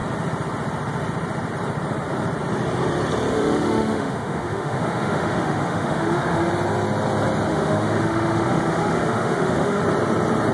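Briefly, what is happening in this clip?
Small engine of a three-wheeled tour scooter car running at idle.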